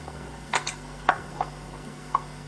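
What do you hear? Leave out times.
Small screwdriver clicks and scrapes against a wall socket's terminal screw and metal mounting frame as the neutral wire is unscrewed.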